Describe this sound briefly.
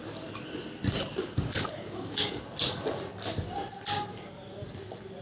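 Close-up eating sounds.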